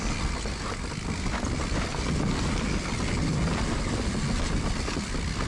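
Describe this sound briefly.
A 2021 Giant Reign Advanced Pro 29 mountain bike rolling down a dirt singletrack, heard up close from a chest-mounted camera: a steady rush of tyres on dirt with frequent small knocks and rattles from the bike over roots and rocks.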